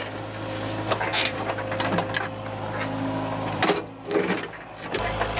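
Excavator running steadily under load while its bucket and thumb grip and shift a large boulder, with a steady whine over the engine hum and a couple of sharp knocks.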